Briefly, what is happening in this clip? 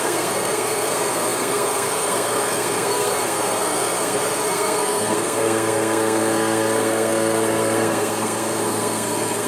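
Kirby Legend II upright vacuum running steadily with a high whine as it is pushed over carpet.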